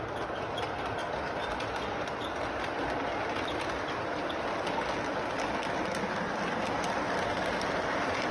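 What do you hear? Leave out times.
Model electric train running on its track: a steady motor hum with wheels clicking over the rail joints, growing louder as the cars pass close by.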